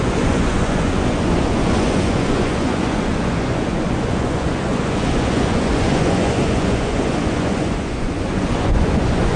Ploumanach, lighthouse, France - Heavy waves on a rock [Ploumanach]
les vagues s'écrasent contre les rochers. distance moyenne.
The waves crash against the rocks. average distance.
April 2019.
22 April 2019, 14:21